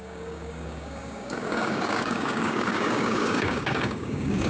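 Small hard wheels of a child's ride-on drift trike rolling and scraping across concrete. The sound grows louder from about one and a half seconds in, with a couple of sharp knocks.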